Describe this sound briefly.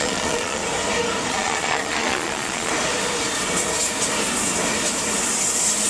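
Trains running through a station: the steady, loud rolling noise of an ICE high-speed train moving slowly along the platform, mixed with a long container freight train passing on the adjacent track, its wheels running over the rails.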